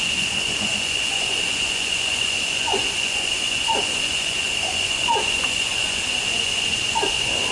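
Forest background: a steady high insect drone, with a few short, faint animal calls that fall in pitch, spread a second or more apart.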